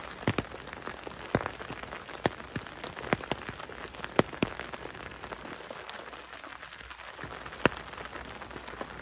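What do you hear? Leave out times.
Rain falling steadily on a camping tent: a constant patter with many separate sharp drop taps, a few of them louder.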